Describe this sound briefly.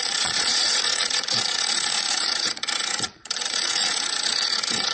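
Gear train of a Standard Electric Time master clock's day-of-week drum being turned by hand with the minute advance lever held down.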